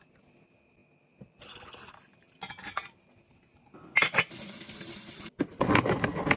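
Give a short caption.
Kitchen prep sounds in sequence.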